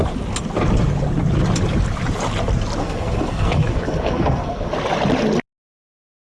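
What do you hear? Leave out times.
Wind buffeting the microphone over the low rumble and water noise of a boat at sea, with scattered knocks and clicks.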